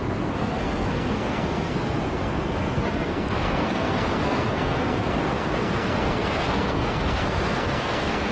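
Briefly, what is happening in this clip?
River rapids rushing and churning loudly around a whitewater kayak as it runs down through them, heard up close from the boat.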